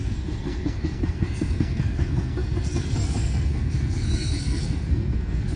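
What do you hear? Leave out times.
Double-stack intermodal freight train rolling past: a steady low rumble of the wheels on the rails.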